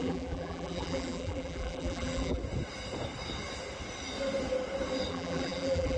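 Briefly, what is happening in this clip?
A Qube diesel freight train passing close by.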